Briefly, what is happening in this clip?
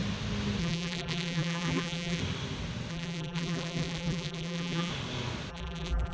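Off-road 4x4 engines, among them a Mitsubishi Pajero's 3.0 V6, revved up and down again and again as the trucks push through deep mud and sand ruts. Mud and water splash and spray from the tyres underneath.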